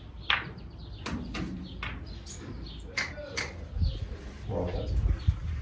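Snooker balls clicking against each other and knocking off the cushions after a shot: one sharp click under half a second in, then several softer knocks over the next three seconds. Low thumps follow near the end.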